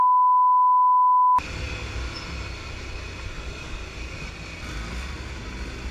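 A steady high beep, a censor bleep, lasting about two seconds with all other sound cut out beneath it; it is the loudest thing here. After it, a motorcycle's engine runs steadily with road noise as the bike rides along in traffic.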